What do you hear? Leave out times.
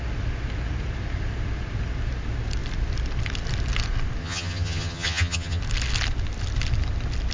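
Blizzard wind rumbling low on the microphone.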